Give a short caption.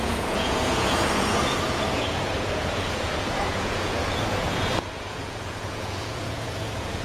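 Traffic noise heard from inside a car crawling through dense traffic: a steady low engine hum under road and traffic noise.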